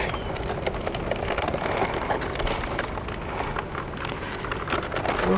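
Wind buffeting the camera's microphone outdoors: a steady rumbling hiss with faint ticks and crackles through it.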